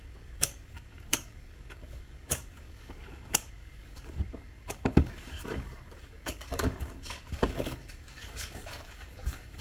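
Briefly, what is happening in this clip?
Cardboard being handled and worked by hand: irregular light taps, clicks and scratches, with an occasional louder knock.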